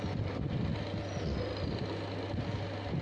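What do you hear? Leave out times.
A steady low hum.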